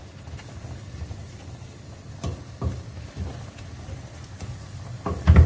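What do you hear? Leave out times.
Grated carrot, parsley root and celeriac with tomato paste frying in a stainless steel pan while being stirred with a wooden spoon: a steady sizzle with a few knocks of the spoon against the pan.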